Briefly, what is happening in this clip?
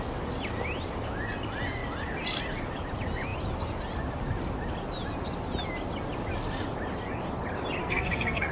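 Rural outdoor ambience: birds chirping in short rising calls over a steady high insect drone and a constant background hiss.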